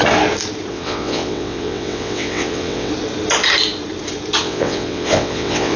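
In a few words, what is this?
spoon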